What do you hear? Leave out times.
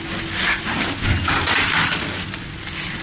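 Footsteps and rustling of clothes and a backpack.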